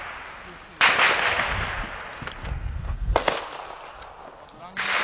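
Semi-automatic pistol fired one-handed: three shots about two seconds apart, each followed by a long echoing tail.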